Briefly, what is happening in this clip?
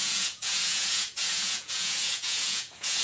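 Compressed-air paint spray gun hissing as it sprays a coating onto a wooden subwoofer cabinet.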